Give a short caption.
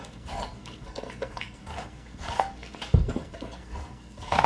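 A Bernedoodle eating a half watermelon, biting and slurping the wet flesh in irregular bursts.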